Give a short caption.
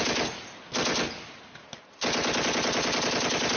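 DShK ('Dushka') 12.7 mm heavy machine gun firing on full automatic. First come a few short bursts with brief pauses.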